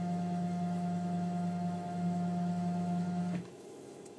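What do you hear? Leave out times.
Emco F1 milling machine's Z-axis stepper motor raising the head.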